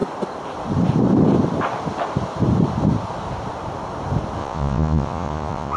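Wind buffeting the microphone in irregular low gusts, strongest about a second in and again near three seconds, over steady open-air background noise.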